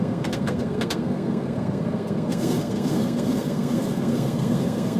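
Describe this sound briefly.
Boeing 737 flight deck during the landing rollout: a steady low rumble of the engines at idle and the wheels running over the runway.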